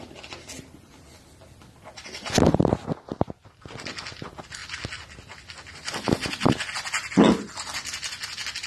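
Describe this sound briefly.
Toothbrush scrubbing teeth in short spells of rapid brushing strokes.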